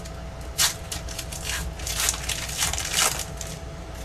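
Wrapper of a baseball card pack crinkling and tearing as it is opened and the cards are pulled out, in irregular crackles with sharper ones about a second in and around three seconds in.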